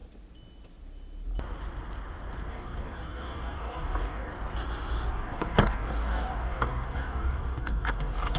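Low rumble inside a car, then from about a second and a half in a steady outdoor noise of road traffic. A sharp knock comes about six seconds in, and a few lighter clicks come near the end.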